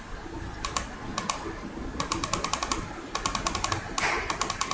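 Sharp clicks on a computer, each a quick double tick, a few at first and then in fast runs of about eight a second through the second half.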